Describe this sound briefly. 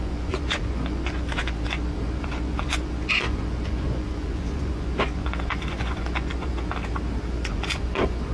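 Small, sparse clicks and taps of a hard plastic part and needle-nose pliers being handled while fitting small M3 nuts, with a few sharper clacks in short clusters.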